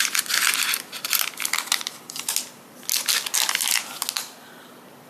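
Small plastic bags of diamond-painting drills crinkling and crackling as they are handled, in quick irregular crackles that stop about four seconds in, with one more crackle near the end.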